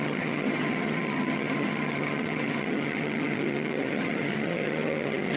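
Automatic car wash heard from inside the car: water spraying and cloth brush strips scrubbing and slapping against the car, over a steady mechanical rumble.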